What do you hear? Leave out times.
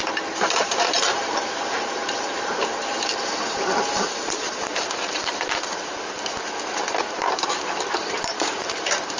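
Sausages wrapped in gyoza skins sizzling and crackling in oil in a frying pan, with sharp clicks of chopsticks as they are turned. Early on, chopsticks also clack against a glass bowl as egg is beaten.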